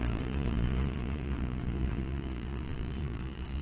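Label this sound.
vehicle engine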